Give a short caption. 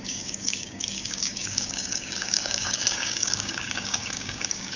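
Water being poured into a pan of rice and chicken pieces.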